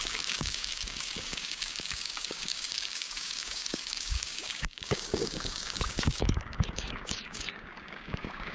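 Water seeping from a cave ceiling and falling like rain in a steady hiss, a small trickling cascade. Heavy drops strike close by, with several sharp knocks between about four and a half and six and a half seconds in.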